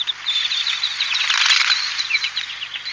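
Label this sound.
greenfinch chicks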